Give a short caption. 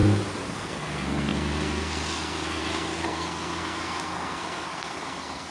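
Road traffic on wet tarmac.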